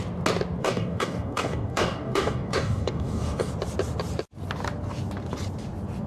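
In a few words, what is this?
polisher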